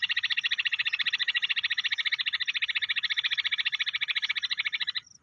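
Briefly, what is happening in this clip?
Bush quail call played back from a phone as a hunting lure: about seven short sharp notes in quick succession.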